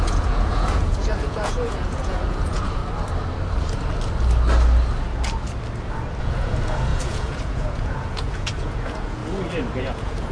Heraklion Yacht Port - french tourists
a group of french tourists bargaining for sponges with a greek sea fisherman. they are very interested to purchase his items but no deal is done.